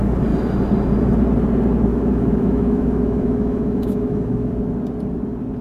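Steady hum of a car's engine and cabin noise heard from inside the car, fading out near the end.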